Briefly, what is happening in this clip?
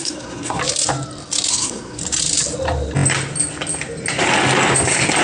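Cabbage torn and crumpled by hand, with small scattered clicks and rustles.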